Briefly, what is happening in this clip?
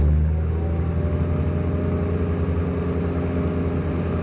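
Diesel passenger train running, heard from a carriage window: a steady low engine drone with the rumble of the carriages on the track. The drone dips briefly.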